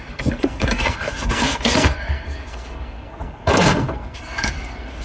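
Action-figure packaging being handled and opened: cardboard and plastic crinkling with small clicks, and one loud, sharp noise about three and a half seconds in.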